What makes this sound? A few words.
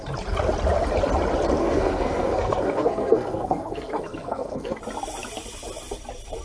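water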